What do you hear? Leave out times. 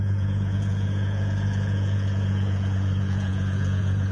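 Narrow-gauge diesel locomotive's engine hum fading as it pulls away, giving way to the steady rumble of passenger coaches rolling past on the rails.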